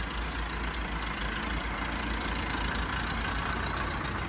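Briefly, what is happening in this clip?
ATS 290 tractor's diesel engine running, a steady low, evenly pulsing beat with no break.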